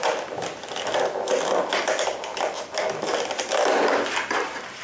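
Rigid clear plastic clamshell packaging being prised open and handled: an irregular run of crackles, clicks and snaps of the plastic, loudest about four seconds in.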